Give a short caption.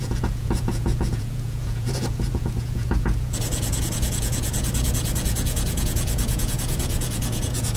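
Pencil scratching across drawing paper.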